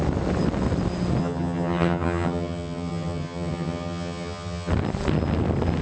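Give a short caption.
DJI Phantom quadcopter's motors and propellers buzzing in flight, picked up by a GoPro mounted on the drone, with wind rushing over the microphone and a thin high whine.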